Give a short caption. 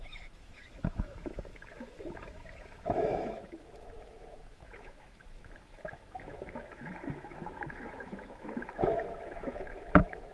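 Underwater noise heard muffled through a camera's waterproof housing: water moving and gurgling, with scattered clicks and knocks and a few louder rushes.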